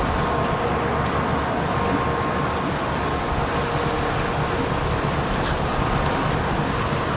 узвіз Бузький, Вінниця, Вінницька область, Україна - Alley12,7sound20baseDynamoboat
Ukraine / Vinnytsia / project Alley 12,7 / sound #20 / base Dynamo - boat
27 June 2020